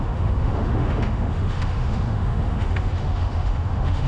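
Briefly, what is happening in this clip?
Steady wind and road rumble picked up by a microphone on a moving bicycle.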